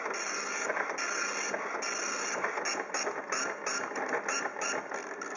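OKI dot matrix printer printing text onto continuous tractor-feed paper: the pin print head buzzes across the page in separate passes, each about half a second to a second long. About two and a half seconds in, the passes turn into a run of short, quick bursts, then go back to longer passes near the end.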